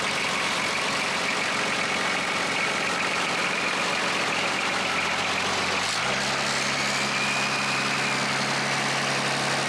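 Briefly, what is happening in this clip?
Toyota Landcruiser turbo diesel engine in a Galion grader running just after starting.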